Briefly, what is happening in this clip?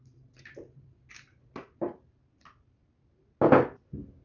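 Eggs being cracked and a small glass cup being handled.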